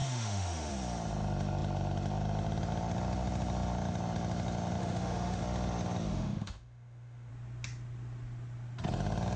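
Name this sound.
chainsaw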